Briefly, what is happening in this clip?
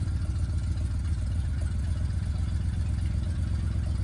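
1978 GMC 6500 truck's engine running at idle.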